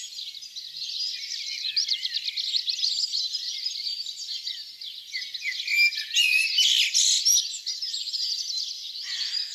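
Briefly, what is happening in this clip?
Spring dawn chorus: many small songbirds singing at once, a dense, unbroken mix of high chirps, whistles and trills.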